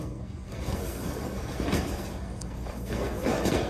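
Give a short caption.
Latex balloons being handled and pressed together as clusters are worked into a garland: rubbing and knocking sounds.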